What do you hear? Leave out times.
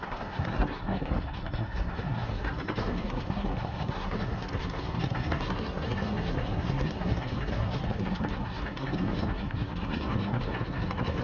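Narrow-gauge 2-8-2 steam locomotive River Mite running along the line, a steady rumble of the engine and wheels on the rails.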